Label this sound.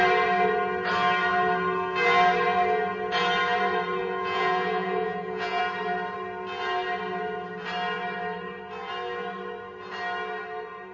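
church bell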